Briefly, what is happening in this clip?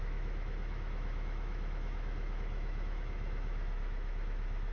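VW bus engine fed by dual Weber 48 IDA carburettors idling steadily while the carbs are being synchronised.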